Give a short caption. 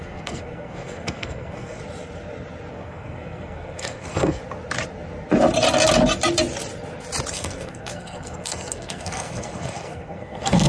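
A metal die-cutting plate and a plastic plate being lifted off cut cardstock and set down on a cutting mat: scattered metallic clinks and clatters with paper being handled.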